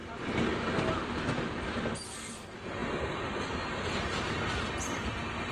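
Indian Railways LHB passenger coaches rolling past close by: steady wheel-on-rail noise with a light clatter and a few brief squeals and hisses.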